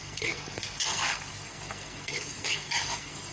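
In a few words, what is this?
stirring pot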